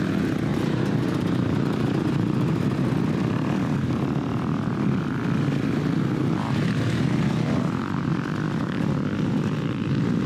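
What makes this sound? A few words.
dirt bike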